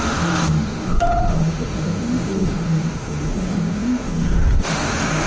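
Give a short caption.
Electric hair clipper running with a steady buzz, its tone shifting slightly a couple of times.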